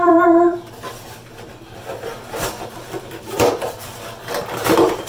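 Rubbing and rustling of a rubber mask being tugged and pulled on over another mask, with a few sharp knocks, the loudest about three and a half and five seconds in.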